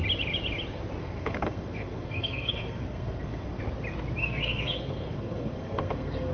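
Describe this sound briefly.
Black-crested bulbuls singing.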